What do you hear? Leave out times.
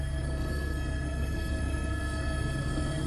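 Helicopter running, heard from inside its cabin: a loud, steady low rotor and engine hum with a high turbine whine held at a constant pitch.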